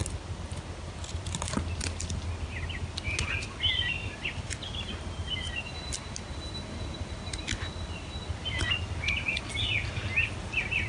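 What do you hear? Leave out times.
Helle Sigmund carving knife shaving dry wood: quiet, irregular scrapes and small clicks as thin cuts are taken.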